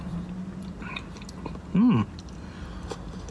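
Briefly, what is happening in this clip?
Soft mouth sounds of a person sipping and eating thick loaded potato soup from a cup: small wet clicks and chewing.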